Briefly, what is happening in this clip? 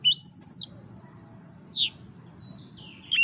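Oriental magpie-robin singing: a varied run of short, sharp whistles, chirps and quick sweeping notes, delivered in bursts with brief pauses between phrases.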